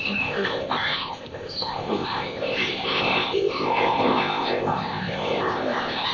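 Many girls' voices shouting and chattering over one another during a captain ball game, with short high calls.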